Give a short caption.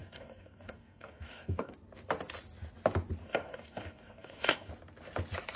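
Hands prying and peeling open a cardboard collection box sealed with strong adhesive: irregular clicks, scrapes and tearing of cardboard and glued paper.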